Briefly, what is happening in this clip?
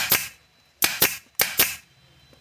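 Miles 80-16N pneumatic air stapler driving no. 80 staples into a block of hard wood: four firings, each a pair of sharp cracks close together, with quiet between them.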